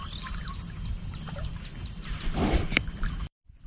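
Outdoor natural ambience: scattered short bird chirps over a steady high-pitched drone, with a brief rustle and a click near three seconds. The sound cuts out abruptly at about three and a half seconds.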